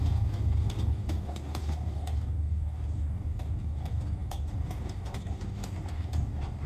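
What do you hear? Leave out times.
Ford F-250 Highboy 4x4 truck's engine running low and steady while crawling over a dirt hump.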